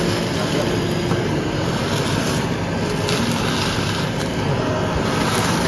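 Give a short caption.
Handheld butane kitchen blowtorch burning with a steady hiss as its flame sears the fish on nigiri sushi.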